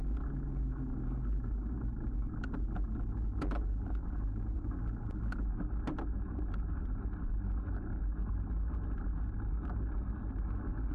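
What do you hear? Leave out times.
Steady, loud rumble of riding noise, with wind on the microphone and road noise and a faint low hum underneath.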